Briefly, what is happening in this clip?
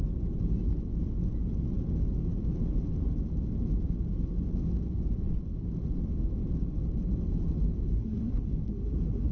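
Boeing 737-800 cabin noise while the airliner rolls along the runway: a steady low rumble from its CFM56 engines and wheels, with no clear spool-up or change in pitch.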